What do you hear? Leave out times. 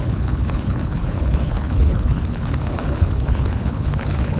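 Light rain falling, with scattered small clicks of drops over a steady low rumble.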